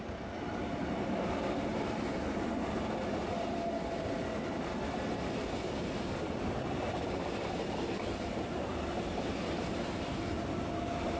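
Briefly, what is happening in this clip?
SBB ICN (RABDe 500) tilting electric multiple unit running past on the station tracks.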